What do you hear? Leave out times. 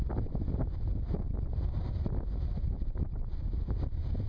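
Wind buffeting the microphone on the open deck of a moving passenger ferry, over the steady low rumble of the boat under way.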